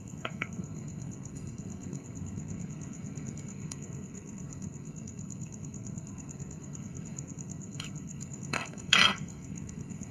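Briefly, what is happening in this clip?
Metal tools clinking and knocking a few times.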